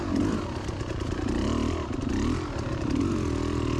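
Two-stroke dirt bike engine, a Beta Xtrainer 300, being ridden at low speed, its revs rising and falling in short blips while working over a log.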